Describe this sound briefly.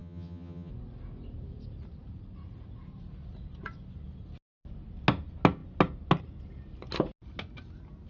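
Metal parts and tools clinking and knocking as a rusty old D8 diesel engine is taken apart by hand.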